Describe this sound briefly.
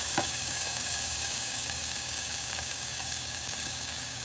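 Low steady hum of an induction hob with a few sharp clicks.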